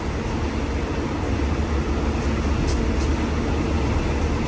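Passenger train running, heard from inside the carriage: a steady low rumble with an even wash of rail noise and a few faint ticks about three seconds in.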